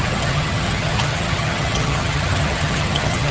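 A steady low hum, with a few faint light ticks as a ProForm 750 cfm four-barrel carburetor's throttle shafts and linkage are worked by hand. Freshly cleaned and lubricated, the shafts no longer squeak.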